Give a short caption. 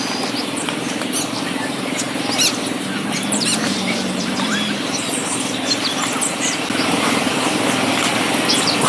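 Small birds chirping faintly over a steady low hum.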